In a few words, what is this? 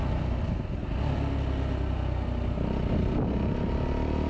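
motorcycle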